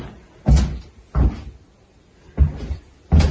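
Footsteps climbing carpeted stairs: four dull thumps, a little uneven in spacing, with a pause in the middle.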